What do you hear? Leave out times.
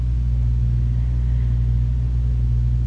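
Steady low hum of room tone, unchanging throughout, with a few faint scattered ticks.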